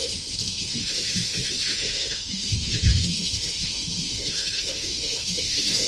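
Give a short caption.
Garden hose spraying water over a flower bed.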